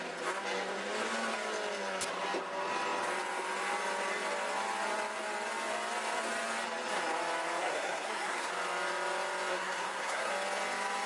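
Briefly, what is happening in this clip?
Spec Miata race car's four-cylinder engine running hard under racing load, heard from inside the cabin. The engine note rises and falls steadily.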